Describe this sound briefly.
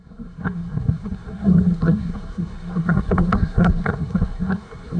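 Irregular knocks, bumps and scraping on a plastic sit-on-top fishing kayak's hull as a man climbs aboard at a boat ramp, in two loud spells of clattering.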